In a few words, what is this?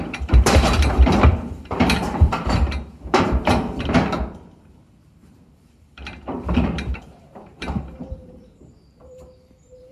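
squeeze chute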